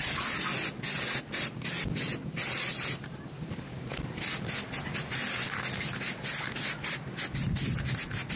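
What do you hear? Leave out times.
Aerosol spray can of primer hissing in many short stop-start bursts as it coats a motorcycle's spoked wheel rim. A few dull knocks come as the wheel is turned by hand.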